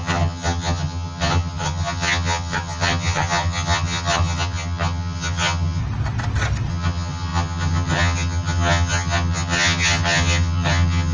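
Grass Buster deck scraper scraping caked grass clippings off the underside of a riding mower's steel deck around a blade spindle, in quick, uneven rasping strokes.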